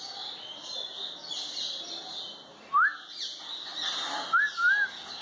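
Two loud, clear whistles over continuous high-pitched chirping of small birds. A quick rising whistle comes about two and a half seconds in, and a wavering two-part whistle comes near the end.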